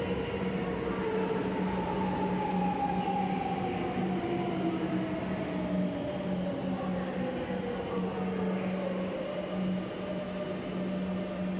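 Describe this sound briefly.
Madrid Metro series 7000 electric train pulling into the station and braking. The whine of its electric drive falls steadily in pitch as it slows, over a steady low hum.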